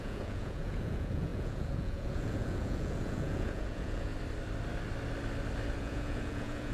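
Wind rushing over the helmet-mounted microphone of a Yamaha Fazer 150 motorcycle riding at road speed, with the bike's single-cylinder engine running underneath. About halfway through, a steady engine note comes through more clearly.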